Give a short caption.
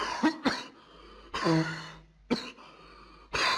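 A man coughing in repeated harsh fits.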